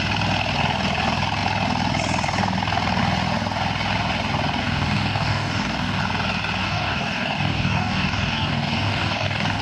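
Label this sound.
tiltrotor aircraft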